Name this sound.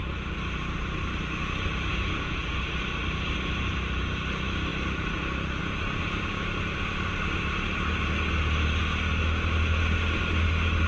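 motorcycle engine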